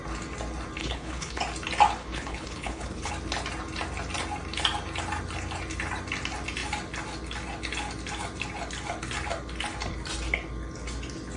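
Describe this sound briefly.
A pit bull-type dog chewing raw chicken.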